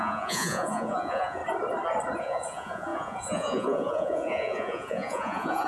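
A single short cough about half a second in, over a murmur of indistinct voices from the crowd of reporters.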